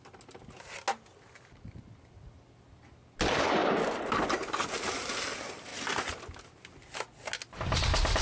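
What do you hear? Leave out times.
Bursts of rapid automatic gunfire.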